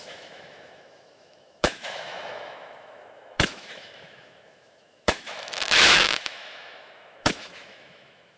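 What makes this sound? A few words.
fireworks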